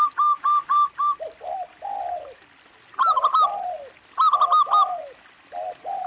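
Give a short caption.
Zebra dove (perkutut) cooing in repeated staccato phrases.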